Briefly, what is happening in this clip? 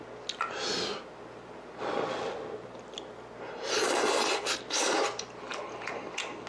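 Mouth sounds of eating noodles: several long noisy slurps.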